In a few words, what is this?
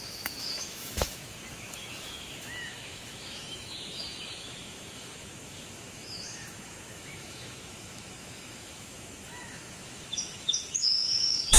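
outdoor ambience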